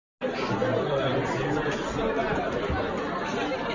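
Silence, then about half a second in, loud crowd chatter cuts in abruptly: a group of young people talking over one another.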